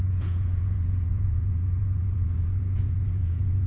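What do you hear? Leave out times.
Steady low droning hum that does not change, with a few faint clicks and taps.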